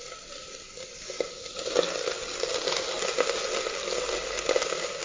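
Cut okra (bhindi) shallow-frying in hot oil in a pressure cooker: a steady sizzle with scattered light crackles. It grows a little louder about one and a half seconds in as a spatula stirs the pieces. The okra is being fried lightly to take away its sliminess.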